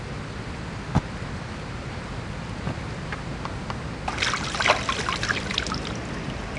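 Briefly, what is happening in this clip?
Water trickling and splashing as a raw pork leg is rinsed by hand in a stream.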